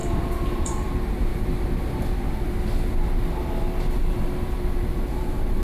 Hsinchu City, Taiwan - Local Train
from Zhubei Station to Hsinchu Station, on the train, Sony Pcm d50, Binaural recordings